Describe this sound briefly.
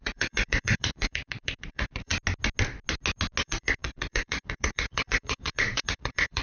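Hobby nippers snipping plastic model-kit parts from their sprues.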